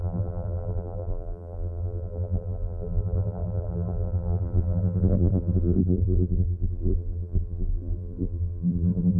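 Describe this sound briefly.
Underwater audio: a diver breathing through an air-hose-fed regulator, with muffled rumbling and gurgling of exhaled bubbles and a few sharp clicks.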